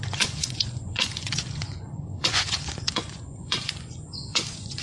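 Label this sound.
machete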